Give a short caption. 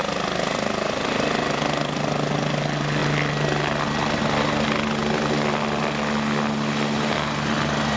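MBB/Kawasaki BK 117 twin-turbine helicopter lifting off from a low hover and climbing away. A fast, even rotor beat runs under a steady engine hum and rushing rotor-wash noise, holding at much the same loudness throughout.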